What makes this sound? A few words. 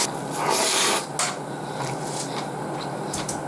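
noodle slurping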